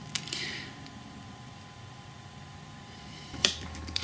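Light clicks and a brief scrape of a small wooden jig being handled on a cutting mat: one click about a third of a second in, a short scrape just after, and a sharper click near the end, over a faint steady hum.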